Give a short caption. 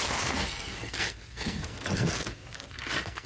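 Plastic wrapping crinkling and cardboard rustling as a shipping box is opened and its packaged contents are handled.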